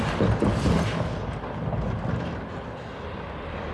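A semi-trailer truck drives past at close range and pulls away, its engine and tyre rumble fading as it goes.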